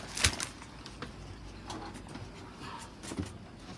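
Light handling noises from unpacked packaging: a sharp knock about half a second in, then a few faint scattered clicks and rustles.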